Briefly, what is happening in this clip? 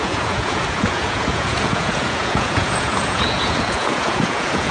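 Fast-flowing river rushing over a small waterfall and rapids, a steady roar of water. A few soft thumps sound over it.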